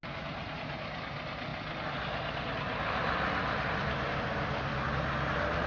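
Farm tractor engine running steadily, a low rumble with a broad hiss, growing slightly louder over the first few seconds. It comes in suddenly and cuts off abruptly at the end.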